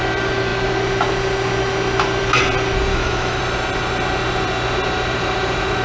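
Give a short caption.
Steady hum of a Hoston 176-ton CNC press brake's 14.75 hp hydraulic pump running idle, a quiet-running machine.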